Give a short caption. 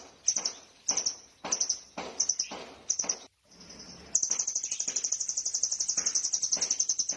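Caged blue nuthatch singing.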